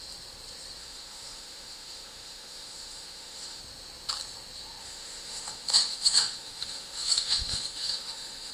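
Printed paper template sheets rustling and sliding on a tabletop as they are shifted into line, in a run of short crinkles starting about three and a half seconds in, with a soft thump in the middle of them.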